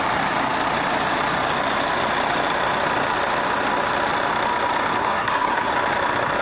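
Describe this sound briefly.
Fire engine's engine running loud and steady.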